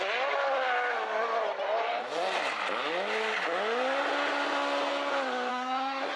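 Mk2 Ford Escort rally car's engine revving hard under full throttle, its pitch rising, dropping sharply twice, then climbing and holding high before stepping down, as the driver lifts and changes gear.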